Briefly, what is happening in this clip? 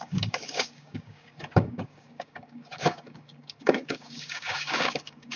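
Plastic wrapping and foil baseball-card packs crinkling and rustling in many short, irregular bursts as sealed card boxes are unwrapped and the packs are pulled out and stacked.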